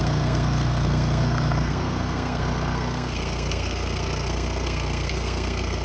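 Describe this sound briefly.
A motor engine running steadily.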